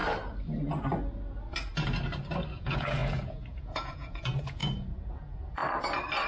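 Kitchen utensils clinking and knocking against a pot and dishes, a run of about a dozen sharp clinks spread over several seconds, as pieces of potato and pumpkin are added to a pot of stock to boil.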